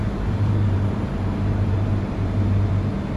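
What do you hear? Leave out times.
A vehicle driving: a steady low engine hum that swells and fades, under a continuous rush of road noise.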